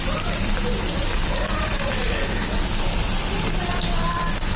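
Cheese balls deep-frying in hot oil in a kadai: a steady sizzle and bubbling, with a few small sharp pops near the end, as a fresh batch of balls goes into the oil.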